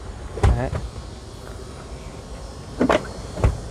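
Rear seatbacks of a Mercedes-Benz GLC 250 SUV being folded down flat into the cargo area, with two sharp thumps as they drop, one about half a second in and one near the end.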